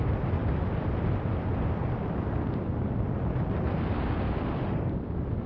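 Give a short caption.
Wind buffeting the microphone of a handlebar-mounted action camera on a moving mountain bike: a loud, steady rushing noise, with the tyres rolling on the paved path underneath.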